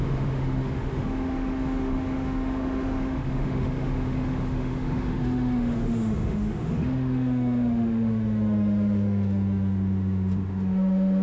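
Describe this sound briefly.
BMW E46 M3's straight-six engine from inside the cabin on track, rising in pitch as the car accelerates and dropping back sharply at gear changes and when slowing for corners.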